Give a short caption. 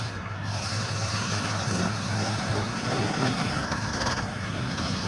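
Wood lathe running with a steady low hum while a flat steel scraper cuts the spinning wooden blank: a continuous rasping scrape of tool on wood.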